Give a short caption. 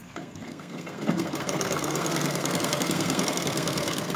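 Domestic sewing machine stitching through a blouse's neckline facing in two runs, each a steady fast rattle of the needle, with a pause between them holding a few sharp clicks and the handling of the fabric.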